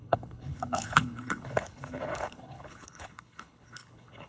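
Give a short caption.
Dog crunching kibble off the floor in irregular bursts.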